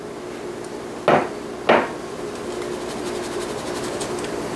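Two sharp knocks about half a second apart: a glass bowl tapped against a wire-mesh sieve to empty out the flour. Faint quick ticking follows as the sieve is handled over the glass mixing bowl.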